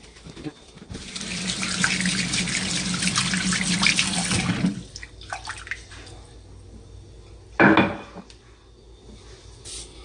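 Kitchen faucet running into a dish of cut fish pieces for about four seconds, then shut off, followed by faint sloshing as the pieces are rubbed clean by hand. One sharp knock or splash, the loudest sound, comes later.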